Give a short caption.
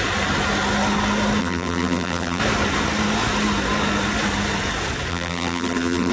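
Motorcycle engine running at a steady road speed over wind and road noise.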